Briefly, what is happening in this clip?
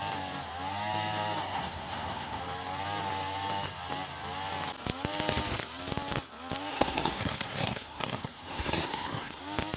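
Backpack brush cutter with a Mitsubishi TU33 33 cc two-stroke engine cutting grass, its engine pitch rising and falling over and over as the throttle is worked. A steady high whine runs above the engine, which the owner likens to a turbo.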